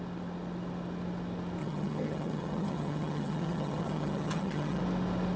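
Comfort Zone personal heater's electric fan running with a steady hum and rushing air, slowly growing louder. A couple of light clicks come about three-quarters of the way through as its control is switched toward fan-only mode.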